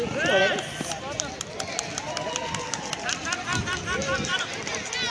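Football players shouting to each other across an outdoor hard court, with running footsteps and sharp clicks scattered through the second half.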